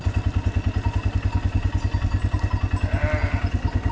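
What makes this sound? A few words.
ATV engine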